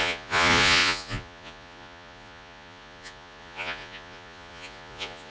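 A page being ripped out of a paper pad: a noisy tearing rip of about a second near the start, followed by a few soft rustles and light ticks as the loose sheet is handled.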